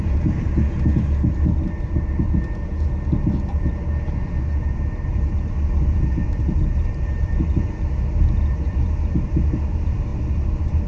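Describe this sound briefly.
TGV InOui high-speed train running, heard from inside a passenger car.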